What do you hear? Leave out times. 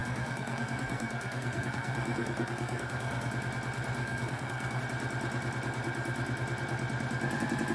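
Domestic sewing machine running steadily at speed, quilting through a thick quilt of fabric and polyester batting: a fast even needle rattle over a steady motor whine.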